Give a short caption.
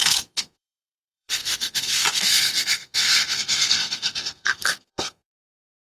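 Paper rustling and scraping as a folded sheet is handled. After a sudden break into dead silence, paper scrapes across a plastic cutting mat.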